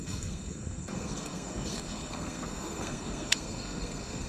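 Outdoor ambience: a low rumble under a steady, high-pitched insect drone, with a few light clicks, the sharpest about three and a half seconds in.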